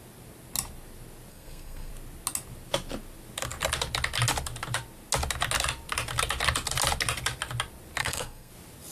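Typing on a computer keyboard. There is a single key click about half a second in, then a fast run of keystrokes from about two and a half seconds in until shortly before the end.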